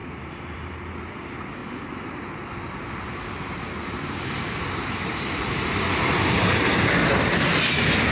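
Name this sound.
freight train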